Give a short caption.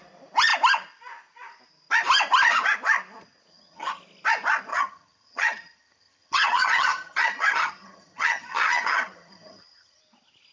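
Small dogs barking angrily.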